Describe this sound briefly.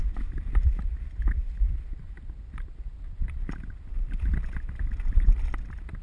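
Mountain bike riding down a rough dirt and stone trail: wind buffeting the microphone over the rumble of the tyres and the rattle and knocks of the bike on the uneven ground.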